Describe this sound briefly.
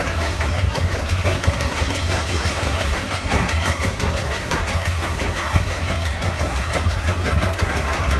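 Spinning roller coaster car climbing its chain lift hill: a steady, loud mechanical clatter of rapid clicking over a low rumble.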